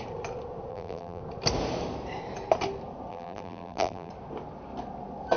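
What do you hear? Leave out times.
Irregular knocks, clicks and clatter of objects being handled.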